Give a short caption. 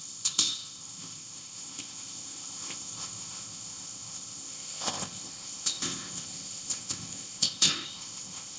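Hot oil sizzling steadily as zalabia dough balls deep-fry in a pan, with a series of short metallic clinks from a wire skimmer knocking against the stainless steel pots as the fried balls are scooped out and tipped into syrup.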